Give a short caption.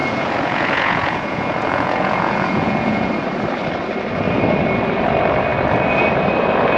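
PZL Mi-2 helicopter flying low past: the whine of its twin GTD-350 turboshaft engines over the noise of its rotors.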